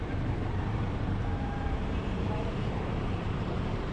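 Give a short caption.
Steady low rumble of city street traffic noise.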